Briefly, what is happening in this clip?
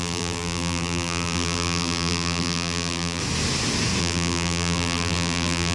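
Street traffic with buses and other vehicles passing, engines running and tyres on the road.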